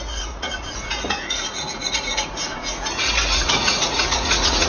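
Wire whisk beating a thin vinegar mixture in a stainless steel bowl: rapid ticking and scraping of the wires against the metal, growing louder about three seconds in.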